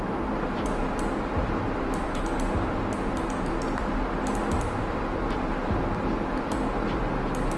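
Computer mouse and keyboard clicks, short and irregular, over a steady background hiss.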